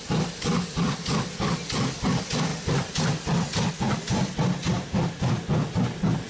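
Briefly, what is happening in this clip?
Class 52 steam locomotive starting a train.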